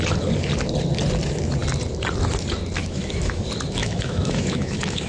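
Footsteps of a walker and three Great Danes crunching on a gritty, gravel-strewn path: irregular small crunches and clicks, several a second, over a low steady rumble.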